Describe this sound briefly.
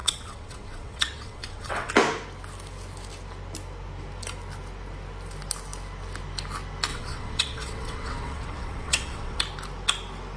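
Close-up eating sounds of air-dried chicken neck being gnawed: a string of sharp crunches and clicks as the dry meat and small bones are bitten and torn.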